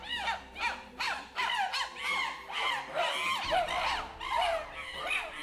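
Chimpanzees calling: a loud, continuous run of rising-and-falling hoots and screams, several animals overlapping, about two or three calls a second.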